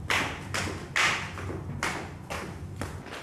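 Footsteps on a hard tiled floor and steps: six or so sharp, irregular steps about half a second apart, the loudest about a second in.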